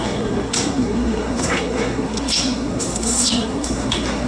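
A few short, sharp clicks and taps from hands and utensils being handled, over a steady low hum.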